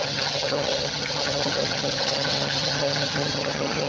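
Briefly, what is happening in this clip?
Food bubbling and crackling steadily in a pan on the heat.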